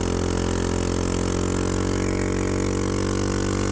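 Honda Ruckus scooter engine with a straight-pipe exhaust, running steadily under way at a near-constant pitch.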